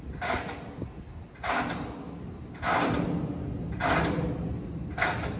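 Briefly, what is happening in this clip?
Covered hopper cars rolling slowly on the rails.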